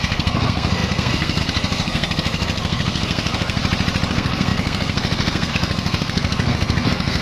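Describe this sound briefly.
Homemade belt-driven circular saw ripping a teak log lengthwise, the blade cutting through the wood over the steady running of its drive engine.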